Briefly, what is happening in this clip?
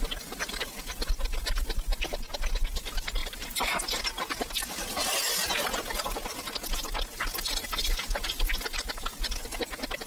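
Close-miked chewing and mouth sounds of a person eating stewed abalone, potatoes and rice, with many small clicks and ticks and now and then a wooden spoon knocking on the plate.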